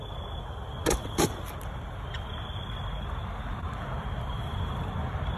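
A rutting cashmere buck makes two short sputtering sounds about a second in, the tongue-out blubbering of a buck in rut, over a faint steady outdoor background.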